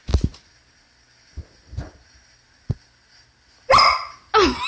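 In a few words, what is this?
dog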